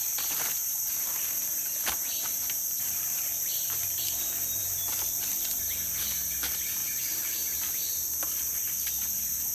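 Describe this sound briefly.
Steady high-pitched chorus of forest insects.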